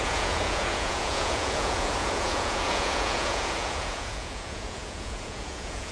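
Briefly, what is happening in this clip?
Ocean surf.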